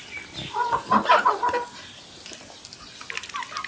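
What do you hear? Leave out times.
A flock of chickens clucking.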